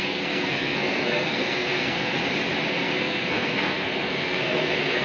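A CNC router's machinery running steadily: a constant hum with one steady tone under an even hiss.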